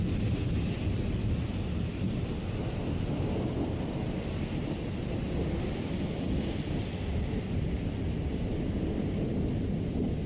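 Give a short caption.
Heavy rain pouring down steadily on wet pavement, over a continuous low rumble.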